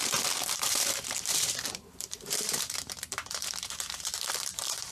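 Clear plastic packets of diamond-painting drills crinkling and rustling as they are handled, in irregular crackles with a sharp one about a second in and a short lull about two seconds in.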